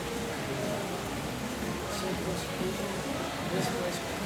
Una tarde en el bloque de artes de la universidad de Antioquia mientras llueve y todos los estudiantes conversan pasando el tiempo